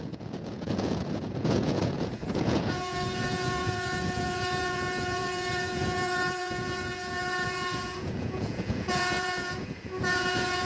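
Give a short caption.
Train horn sounding at one steady pitch in several long blasts, broken by a couple of short toots. Under it the rumble and clatter of a train running along the track.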